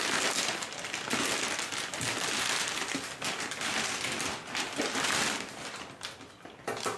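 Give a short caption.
Plastic mailing bag crinkling and rustling as it is cut open with scissors and pulled apart, with many short crackles throughout.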